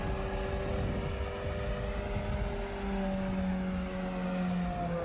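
A motor vehicle driving at speed: the engine drone sits under heavy, steady road and wind noise. Its pitch drops near the end as it slows.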